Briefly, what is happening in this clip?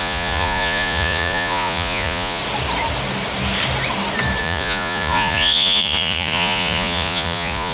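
Wild birds calling over steady outdoor background noise.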